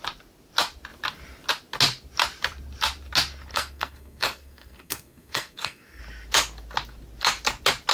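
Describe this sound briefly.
Keys of a new MSI computer keyboard being pressed.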